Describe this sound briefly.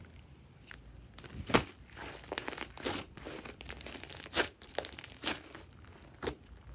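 Thick pink slime mixed with clay, squished and stretched by hand, giving irregular sticky crackles and sharp pops as air pockets burst.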